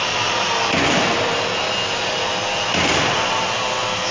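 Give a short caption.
Automated gantry nailing machine driving nails through plywood sheathing into a wood frame panel.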